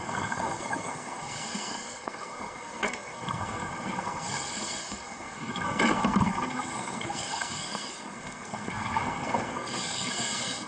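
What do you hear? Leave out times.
Scuba diver breathing underwater through a regulator: a short hiss with each breath in.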